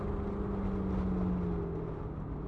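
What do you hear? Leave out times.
Shelby GT500's supercharged V8 heard from inside the cabin while driving.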